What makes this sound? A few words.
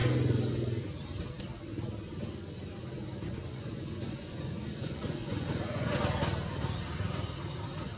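motor vehicle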